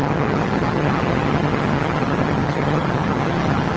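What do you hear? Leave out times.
Steady city background noise heard from a rooftop: a low, even rumble of distant traffic.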